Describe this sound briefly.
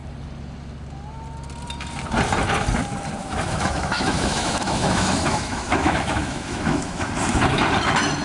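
Heavy construction machine's engine running with a steady low hum.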